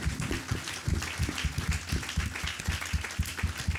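Applause: many people clapping at once, a dense, uneven patter of hand claps.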